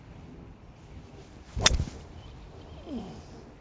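A seven wood striking a golf ball off the fairway: a single sharp crack about two seconds in. The strike is called pure, a cleanly struck shot.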